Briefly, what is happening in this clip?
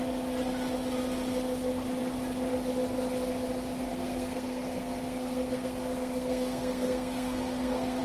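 A 3 HP belt-driven blower pulverizer, an electric-motor spice hammer mill, running at full speed with a steady whine.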